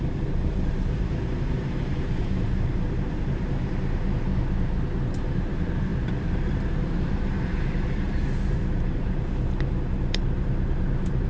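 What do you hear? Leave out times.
Engine and road noise of a vehicle driving along, heard from inside the cab.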